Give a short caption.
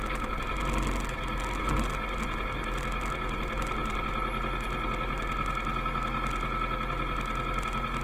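Kawasaki ER-6f motorcycle's parallel-twin engine running at a steady speed.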